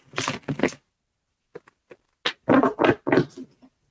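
Tarot cards being shuffled by hand: two short clusters of papery riffles and taps, one at the start and a louder one from about two and a half seconds in.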